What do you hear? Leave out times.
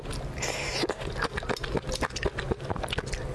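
Close-miked wet mouth sounds of eating mud snails: a rapid, continuous run of sucking, slurping and lip-smacking clicks as the meat is sucked from the thin shells.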